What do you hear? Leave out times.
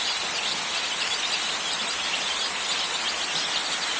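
A brood of chicks peeping continuously in many short high chirps, over a steady hiss of light rain.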